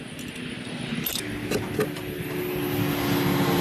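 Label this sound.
vehicle engine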